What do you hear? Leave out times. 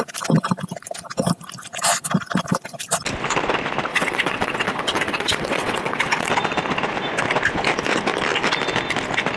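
Close-miked eating sounds: wet smacking, chewing and lip clicks as rice and mutton curry are eaten by hand, in irregular bursts with short pauses.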